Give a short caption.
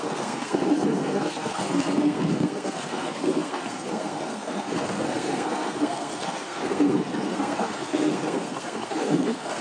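Wooden reindeer-drawn sled moving over snow: a steady rushing and crunching of the runners on the snow, pulsing unevenly.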